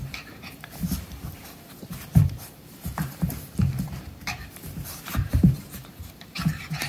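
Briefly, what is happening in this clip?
An adult dog and a puppy play-fighting: short low growls and grunts coming irregularly, with panting and the clicks of snapping jaws.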